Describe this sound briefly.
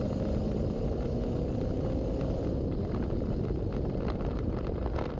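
Sprint car's V8 engine running hard on a dirt oval, heard from the cockpit: loud and unbroken, its pitch climbing several times as it accelerates and settling lower in between.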